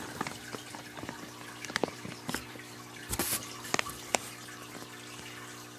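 A plastic fish-shipping bag full of water being handled: scattered crinkles and clicks with water shifting inside, over a steady low hum.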